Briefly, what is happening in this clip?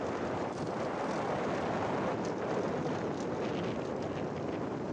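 Steady wind rush on the microphone mixed with the running noise of a vehicle riding over a gravel dirt road.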